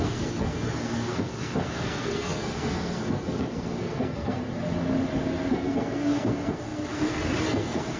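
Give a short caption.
Sanyo Electric Railway 5000-series electric train pulling away from the platform. The traction motors whine, rising steadily in pitch as it picks up speed, and the wheels click over the rail joints faster and faster.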